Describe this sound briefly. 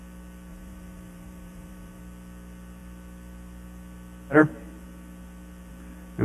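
Electrical mains hum through a sound system.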